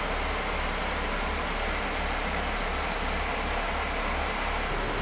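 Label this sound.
fire engine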